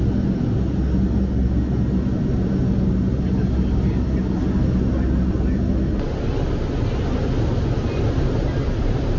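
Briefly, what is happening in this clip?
Steady drone of a C-130H's four turboprop engines in flight. It opens as a loud rushing of wind and engine noise with the rear cargo ramp open.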